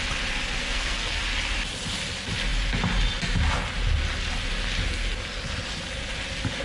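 Tofu and chopped vegetables sizzling in a frying pan, a steady hiss. From about one and a half seconds in, a spatula stirs the mix, scraping and knocking against the pan for a couple of seconds.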